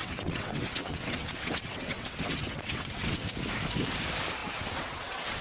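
Rapid, irregular crunching and scraping on packed snow from cross-country skiing close by: skis and poles striking the snow over a steady rushing hiss.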